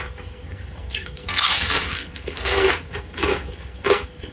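Biting and chewing a crispy battered fried shrimp: a loud crunch about one and a half seconds in, followed by several shorter crunches as it is chewed.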